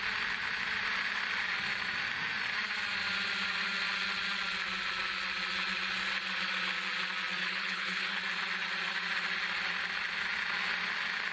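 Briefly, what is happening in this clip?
F550 hexacopter's brushless motors and propellers running steadily in flight, heard from a camera mounted on the frame: a constant buzzing whine whose pitch shifts slightly now and then.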